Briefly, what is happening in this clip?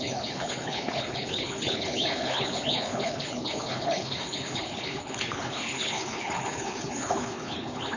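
Birds singing faintly.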